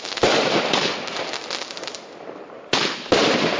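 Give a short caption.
Aerial firework shells bursting: two pairs of sharp bangs.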